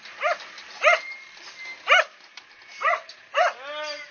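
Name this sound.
dog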